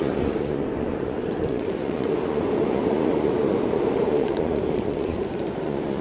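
Steady rushing of river water through rapids, an even, unbroken noise.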